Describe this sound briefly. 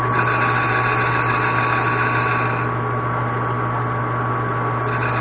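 Metal lathe running with a steady hum while a turning tool takes a light clean-up cut on a part.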